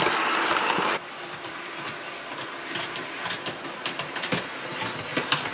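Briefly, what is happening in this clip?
EFE Rail Class 143 Pacer model train running on the layout track, its motor whirring and its wheels clicking over the rail joints.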